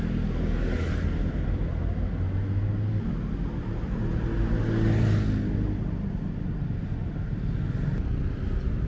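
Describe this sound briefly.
Street traffic of cars and motorcycles running past, as a steady low rumble.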